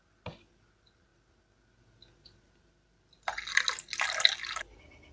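Coffee decoction poured into a glass of hot milk: a splashing pour in two short runs, starting a little past halfway and lasting about a second and a half. One light knock comes before it.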